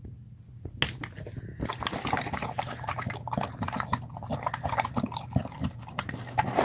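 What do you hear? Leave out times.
A dog eating soft, wet food from a bowl.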